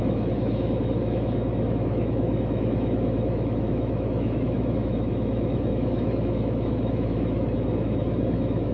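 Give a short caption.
Camper van driving at a steady speed: a constant rumble of engine and road noise.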